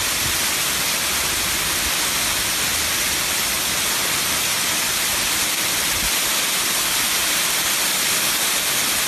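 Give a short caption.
Waterfall: water pouring and spraying down a mossy rock face, a steady rushing hiss.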